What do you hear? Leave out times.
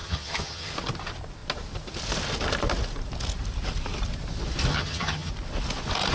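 Scattered knocks, rustles and clatter of gear being handled and packed into a plastic snow sled.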